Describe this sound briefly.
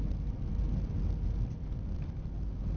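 Steady low roar inside the cabin of an Airbus A320 descending to land: engine and airflow noise.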